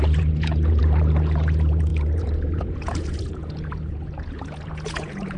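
Kayak paddling: water dripping and splashing off the paddle blades in small, irregular splashes, over a steady low hum.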